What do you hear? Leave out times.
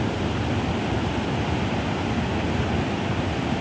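Water pouring over a low stepped weir's spillway: a steady rushing noise.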